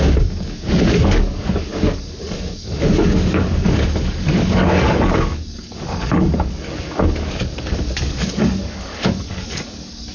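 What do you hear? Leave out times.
Irregular scraping, rustling and knocking as the vinyl floor covering and waterlogged felt and plastic sound-deadening padding are pulled up from a 1986 GMC S15 pickup's cab floor.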